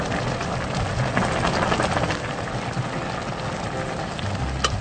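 Broth of a beef and mushroom hot pot bubbling at a steady boil in a stainless steel pan, with a spoon stirring through it. A single sharp tick sounds near the end.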